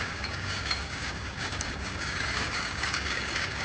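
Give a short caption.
Automatic glass bottle washing machine running: its gripper and turnover mechanism clatters steadily, with a dense run of small clicks and clinks.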